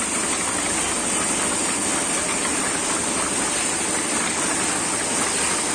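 Drum-type concrete mixer running steadily, its drum turning on a ring-gear drive.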